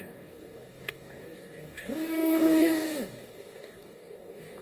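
Radio-controlled jet boat's motor and jet drive spinning up quickly about two seconds in, running at a steady whine for about a second, then winding down, over the steady rush of creek water.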